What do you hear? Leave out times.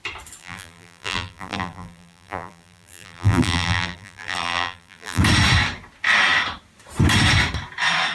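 Kick-starting a 1953 Husqvarna 230's 118 cc two-stroke engine: a few light knocks.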